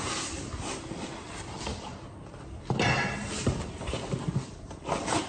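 Cardboard box and plastic packaging being handled while unpacking a meal kit: rustling and scraping, with a sharp knock about two and a half seconds in and a few lighter knocks near the end.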